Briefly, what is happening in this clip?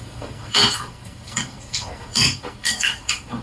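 Metal spoon and chopsticks clinking and scraping against ceramic bowls during a meal.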